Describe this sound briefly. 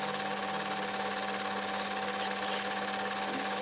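Film projector running steadily: a constant mechanical whirr with a steady hum.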